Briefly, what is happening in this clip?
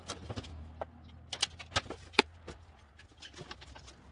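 Scattered sharp clicks and knocks of plastic push-in trim buttons being pried out and the trunk lining being handled, over a steady low hum.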